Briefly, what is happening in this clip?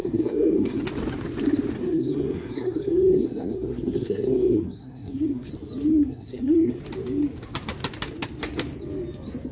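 A flock of fancy pigeons cooing continuously in low, warbling calls, with a couple of brief bursts of wing flapping. Short high chirps repeat through it.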